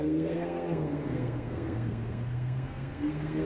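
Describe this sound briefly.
Audi A4's turbocharged four-cylinder engine pulling hard with its multitronic gearbox in manual mode, heard from inside the cabin.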